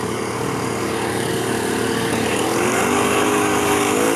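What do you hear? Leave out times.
Engine of a large yellow model dump truck carrying a seated driver.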